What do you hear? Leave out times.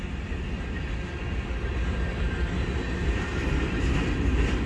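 Freight cars of a mixed manifest train rolling past close by.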